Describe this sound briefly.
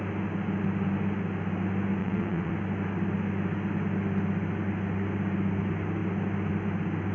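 A heavy engine or machine running steadily: a loud, even drone with a strong low hum that does not change in pitch.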